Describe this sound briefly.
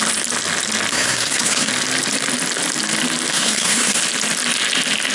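Chicken eggs frying in hot oil in a wok: a steady sizzle with small crackling pops as a wooden spatula stirs them, the eggs being fried until set and dry.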